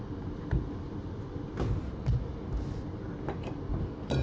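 Scattered light clicks and taps from trading cards and small objects being handled and set down on a table, with the loudest, sharpest clack near the end.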